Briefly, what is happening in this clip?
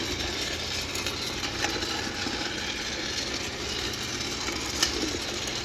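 Home drum coffee roaster running mid-roast.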